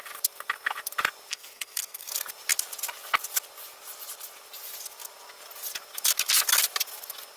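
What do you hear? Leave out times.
Masking tape being pulled off the roll and torn, with masking paper rustling, in short scattered rasps and clicks; three clusters stand out as louder.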